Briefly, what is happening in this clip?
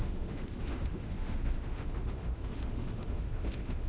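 Railway carriage running along the track, heard from inside the compartment: a steady low rumble with scattered light clicks.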